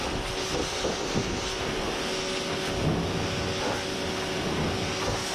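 Pressure washer running steadily, its water jet spraying against a rusted sheet-steel cabinet.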